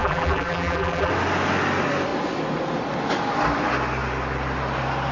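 Car engine and road noise heard from inside a moving car, a steady low drone whose pitch shifts about halfway through.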